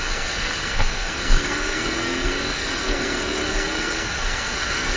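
Steady rushing of river water pouring over a low-head dam spillway. Two short knocks come about a second in, and faint distant pitched sounds come through in the middle and near the end.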